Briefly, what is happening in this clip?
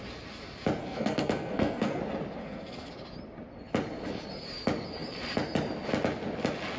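Neighbourhood fireworks going off.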